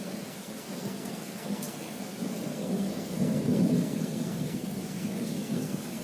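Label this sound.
thunder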